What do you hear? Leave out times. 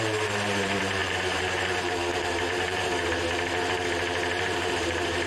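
Small Poulan Pro leaf-blower two-stroke engine running on nitromethane RC car fuel at high revs.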